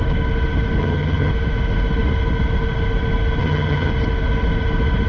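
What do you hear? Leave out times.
Steady rush of wind and road noise on a camera mounted low by the front wheel of a moving Triumph Thunderbird LT cruiser motorcycle, with a steady whistle of unchanging pitch over it.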